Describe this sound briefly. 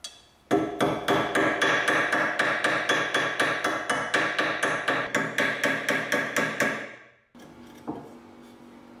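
Ball-peen hammer rapidly tapping a small steel pin through a strap on an iron part held in a vise, peening it over like a rivet.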